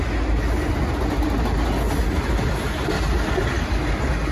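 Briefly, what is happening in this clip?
V/Line loco-hauled passenger carriages rolling past on departure, their wheels rumbling and clicking over rail joints and points.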